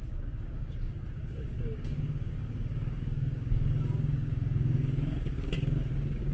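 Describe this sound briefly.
City street ambience.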